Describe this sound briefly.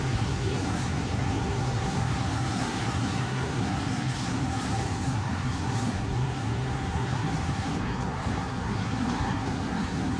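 Old John Deere combine running while harvesting soybeans.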